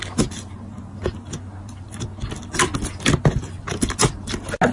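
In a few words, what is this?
slime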